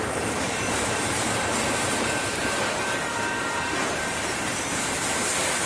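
Double-stack container well cars rolling past at close range: a steady, loud rumble of steel wheels on rail, with faint thin high tones running through it.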